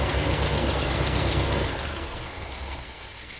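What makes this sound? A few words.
car engine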